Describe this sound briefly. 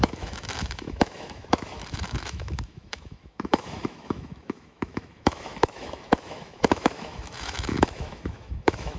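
Firework cakes firing in a continuous string.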